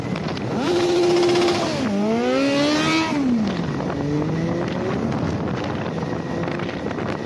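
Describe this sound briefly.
Motorcycle engine running at road speed, its pitch climbing and dropping through several revs and gear changes.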